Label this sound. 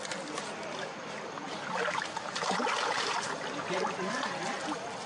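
water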